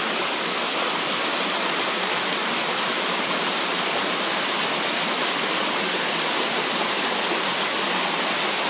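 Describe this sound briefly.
Small waterfall pouring down a rock face into its plunge pool: a steady, unbroken hissing rush of falling water.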